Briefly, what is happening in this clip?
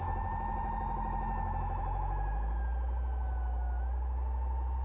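Fire truck siren wailing in slow rising and falling sweeps, heard from inside the cab over the truck engine's steady low drone.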